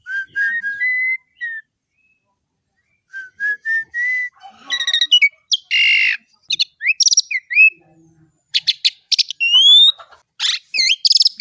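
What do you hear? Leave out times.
Asian pied starling (jalak suren) singing.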